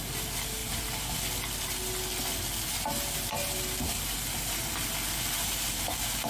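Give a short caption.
Small dried anchovies sizzling in oil in a frying pan as they are stir-fried with wooden spatulas.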